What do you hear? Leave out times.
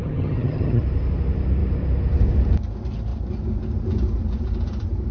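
Volvo coach running on the road, heard from inside the passenger cabin: a steady low rumble of engine and road noise.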